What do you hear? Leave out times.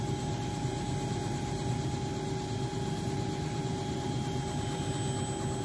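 Robinson R66 helicopter's turbine engine running steadily on the ground: a constant whine over a low rumble.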